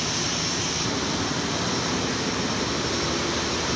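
Bulk carrier's engine room machinery running: a loud, steady noise, with a low hum coming in about two and a half seconds in.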